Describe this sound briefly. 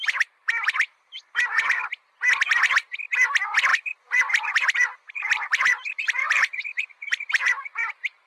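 Common quail calling: short bursts of rapid, rasping call notes repeated again and again with brief gaps. It is the female quail's call, used as a lure for hunting.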